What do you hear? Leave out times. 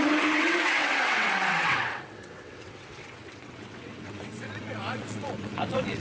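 Nissan R34 Skyline Tommy Kaira engine revving up and down again and again while drifting.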